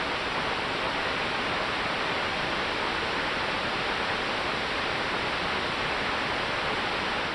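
Loud, steady rushing airflow over an onboard camera's microphone on a flying RC model aeroplane, fading out shortly before the end.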